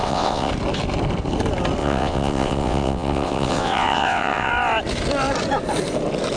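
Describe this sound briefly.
Skateboard wheels rolling over rough asphalt in a steady rumble.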